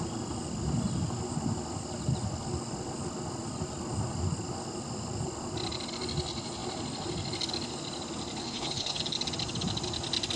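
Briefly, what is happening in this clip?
Steady chorus of crickets and other insects trilling at several high pitches.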